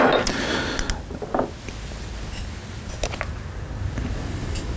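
A metal spoon scooping granulated sugar out of a glass jar: scattered light clinks of the spoon against the glass and the soft scrape of the spoon in the sugar, busiest in the first second and a half.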